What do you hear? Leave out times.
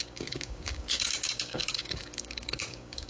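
Plastic shrink wrap being torn and peeled off a cardboard collection box: irregular crinkling and tearing, with scattered sharp clicks.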